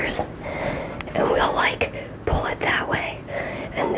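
Hushed whispered talk, breathy and without full voice, with a brief sharp click about a second in.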